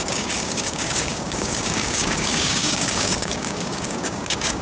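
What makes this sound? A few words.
rustling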